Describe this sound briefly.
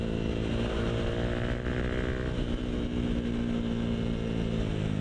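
Motorcycle engine and exhaust heard from the rider's seat while riding, loud, with the revs rising and falling with the throttle and a deeper drop and climb back late on.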